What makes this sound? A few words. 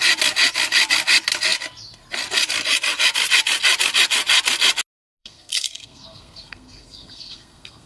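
hand saw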